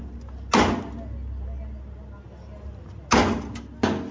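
Hammer striking metal in four sharp blows at uneven intervals, each ringing briefly, the third one weaker.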